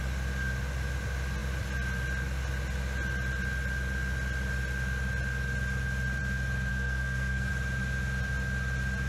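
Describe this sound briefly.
Engine of a Vermeer Flextrac tracked crawler running steadily under the operator's hydraulic work, with a constant high whine over the engine hum.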